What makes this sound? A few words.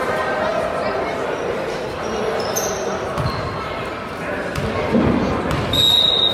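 basketball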